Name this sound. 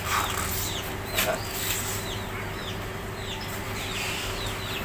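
bird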